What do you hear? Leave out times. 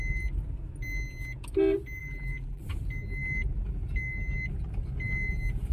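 Low road and engine rumble inside a moving car.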